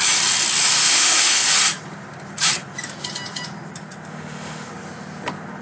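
Sailboat mainsheet rope pulled quickly through a cabin-top winch and rope clutch, a rushing hiss of about a second and a half. A few light clicks follow in the middle, then a single tick near the end.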